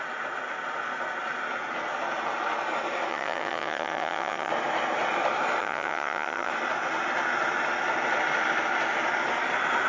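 Robinson hot air engine running on its gas burner: the burner's steady hiss mixed with the running engine as it picks up speed, growing gradually louder.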